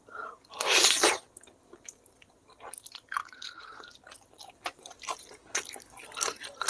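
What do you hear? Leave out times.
Close-up eating sounds of a man chewing and biting chicken in spicy sauce: many small wet clicks and smacks throughout.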